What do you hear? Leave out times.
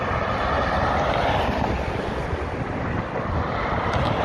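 City street traffic with wind on the microphone.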